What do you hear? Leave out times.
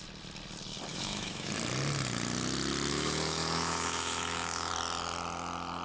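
Radio-controlled Cub-type model airplane making a low pass.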